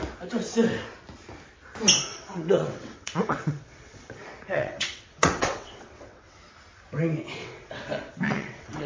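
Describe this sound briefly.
Wordless vocal sounds from people wrestling, grunting and yelling, broken by several sharp smacks.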